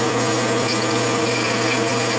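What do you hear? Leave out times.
Metal lathe running steadily while the tool turns down a Delrin bar held in the three-jaw chuck. A steady machine hum sits over a constant hiss from the cut.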